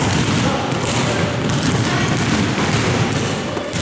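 Several basketballs bouncing and thudding on a hardwood gym floor.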